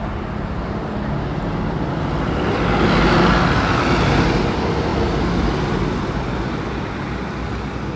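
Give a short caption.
Street traffic.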